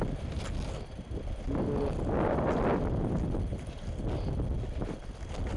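Wind buffeting the microphone in a heavy low rumble, with swells of rustling from dry sunflower stalks and leaves brushing past.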